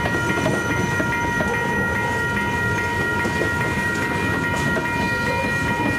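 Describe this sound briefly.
Freight train cars rolling past, wheels clacking over the rail joints, with a steady high-pitched ringing over the rumble.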